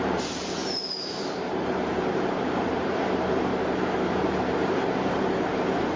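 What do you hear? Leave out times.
Class 158 Sprinter diesel multiple units running with their engines on at the platform, a steady diesel hum.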